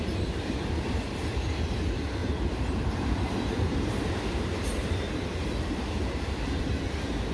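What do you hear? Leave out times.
Freight train cars rolling past, a steady rumble of steel wheels on the rails, with double-stack container cars giving way to enclosed autorack cars.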